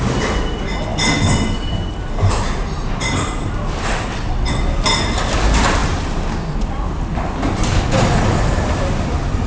Maisons-Laffitte, France - Maisons-Laffitte station
Maisons-Laffite RER A station, early on the morning. People are going to work in Paris.